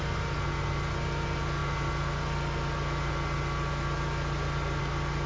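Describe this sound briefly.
Pressure washer engine running steadily.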